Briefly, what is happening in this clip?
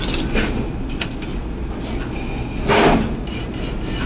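Clear plastic bag crinkling and rustling as it is pulled off a graphics card, in a few short bursts.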